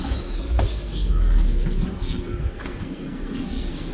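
Small birds chirping in short calls, over a low rumble that swells between about one and two seconds in, with a single knock just before it.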